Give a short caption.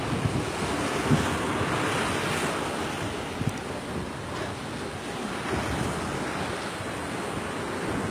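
Rough sea rushing and churning against the side of a wooden boat, with wind buffeting the microphone and a few short thumps.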